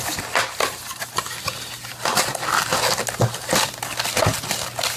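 Cardboard trading-card hobby box being handled and its lid opened, with the foil card packs inside rustling and crinkling, punctuated by several sharp taps and clicks of cardboard and packs.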